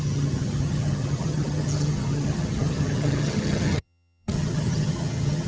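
A motor vehicle engine running steadily with a low hum, growing a little louder, and cutting out completely for about half a second near the end.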